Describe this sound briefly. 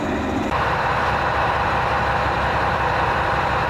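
Steady hum of a train standing at a station platform, with its machinery running.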